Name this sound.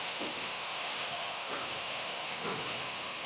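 steam locomotive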